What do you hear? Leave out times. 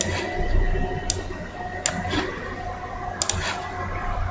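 Computer mouse clicking, about five single clicks spaced irregularly, over a faint steady hum.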